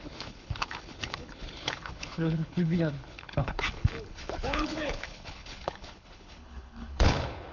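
An airsoft mortar firing once: a single sharp bang about seven seconds in, the loudest sound here. Before it come scattered small clicks and knocks of handling gear.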